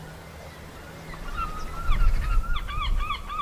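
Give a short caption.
Birds calling over the sea.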